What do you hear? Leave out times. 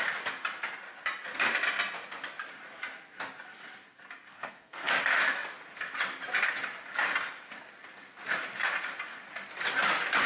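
Stiga rod-hockey table in play: the metal control rods are pushed, pulled and twisted, rattling and clicking in the plastic table, and the puck and plastic players knock against each other and the boards. It comes in busy clusters of clicks with a couple of short lulls.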